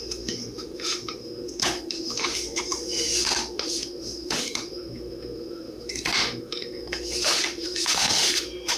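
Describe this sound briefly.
Stiff plastic blister packaging of a carded pocket knife being handled.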